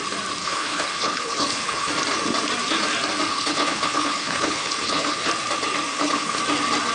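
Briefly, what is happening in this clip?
Small fish deep-frying in oil in a miniature clay pot: a steady sizzle and bubbling with a few faint crackles.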